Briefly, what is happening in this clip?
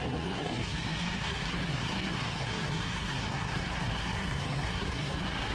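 Troy-Bilt Horse rear-tine tiller's engine running steadily under load as its sharpened tines churn through dense clay soil.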